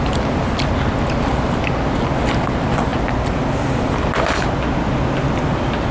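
A person eating fries, with faint chewing and small ticks over a steady low street rumble. A sharp click, with a smaller one just after it, about four seconds in.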